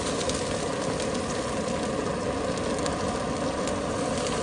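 Steady roaring hiss of a lit cooking stove under a wok, with oil frying in the wok.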